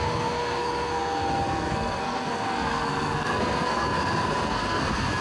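Steady running hum of a Mumbai suburban electric local train, an even rumble with a few steady whining tones; one of the lower tones stops about halfway through.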